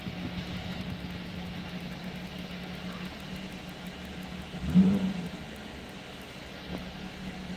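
A steady low mechanical hum, with a brief louder sound about five seconds in.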